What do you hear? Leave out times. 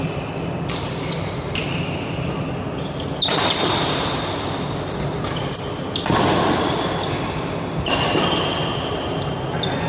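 Badminton rally: sharp smacks of rackets striking the shuttlecock at irregular intervals, mixed with short high squeaks of shoes on the court mat, with echo from the hall.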